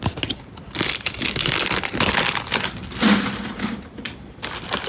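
Trading card pack wrapper crinkling in the hands, in dense crackles from about a second in, then again near the end.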